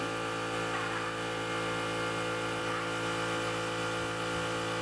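A machine motor running steadily, giving an even hum made of many steady tones with no change in speed or level.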